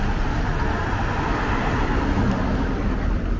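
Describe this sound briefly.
City street traffic.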